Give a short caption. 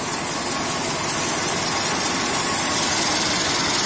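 Container freight train's flat wagons rolling past close by: steel wheels rumbling and knocking over the rails.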